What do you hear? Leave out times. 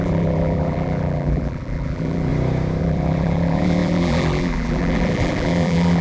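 Mercedes-AMG C63 Black Series 6.2-litre V8, heard inside the cabin, pulling through the gears: its note climbs and falls again and again.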